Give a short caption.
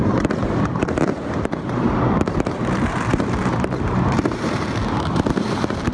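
Fireworks display going off in a dense, continuous run of bangs and crackles.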